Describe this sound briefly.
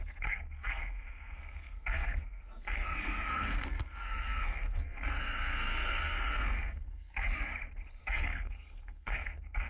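Losi XXX-SCT RC short-course truck driving on snow, heard from a camera on its body: its motor and gears whine in rising and falling bursts over a heavy rumble and clatter from the tires and chassis.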